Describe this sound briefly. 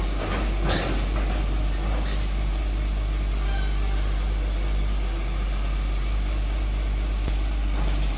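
Caterpillar 320 excavator's diesel engine running steadily while the machine swings round.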